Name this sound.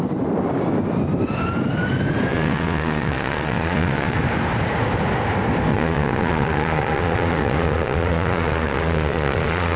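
jet airliner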